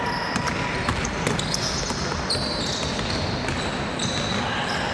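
Basketball being dribbled on a gym's hard court, with short high squeaks from sneakers on the floor as players run and cut, over a steady hall din.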